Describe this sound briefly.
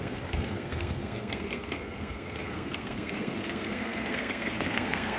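HO-scale model freight train running past on the track: a steady rushing hiss from the model locomotive and its cars, with light clicks from the wheels on the rails.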